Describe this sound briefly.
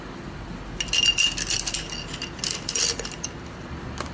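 Felt-tip pens clicking and rattling against each other and the table as they are picked up and put down.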